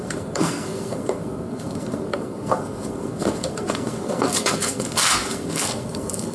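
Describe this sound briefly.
Irregular small metallic clicks and taps of a hand tool and bolts being fitted and snugged up on a motorcycle's front fender mount.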